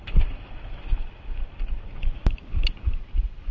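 Handling noise on a handheld phone: irregular muffled thumps and scattered clicks, with one sharp click about two seconds in.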